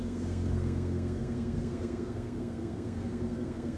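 Low rumble under a steady background hum. The rumble is strongest in the first two seconds, then eases to a steady drone.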